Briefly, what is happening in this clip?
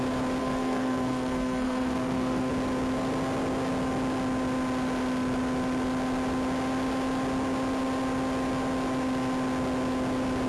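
Electric motor and propeller of a HobbyZone Firebird Freedom RC plane in flight, heard from the plane itself: a steady whine over a constant hiss.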